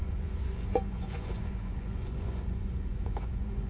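A steady low motor hum, like an engine idling, with one short sharp click about a second in and a few fainter ticks after.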